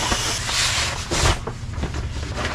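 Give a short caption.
Handling noise of camping gear being packed up: fabric rustling with frequent knocks and clicks, over a steady low hum.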